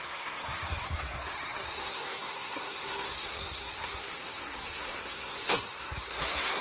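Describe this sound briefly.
A dense shoal of farmed fish thrashing and splashing at a pond's surface in a feeding frenzy as feed is thrown in: a continuous churning rush of water.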